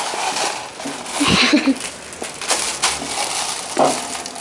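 Plastic wrapping on a sleeve of disposable cups rustling and crinkling as a small child handles it, with a few light knocks and clicks, busiest about one and a half seconds in.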